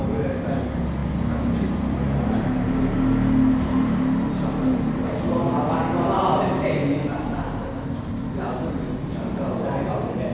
In the square, in the temple
Zoom H2n MS+XY
Penghu County, Baisha Township